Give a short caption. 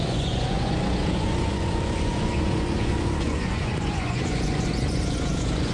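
Go-kart's 9 hp engine running hard through a lap.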